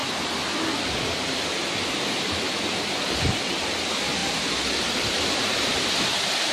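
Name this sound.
river water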